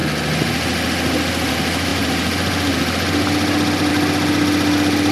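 An engine idling steadily, with a steady higher-pitched hum joining about halfway through.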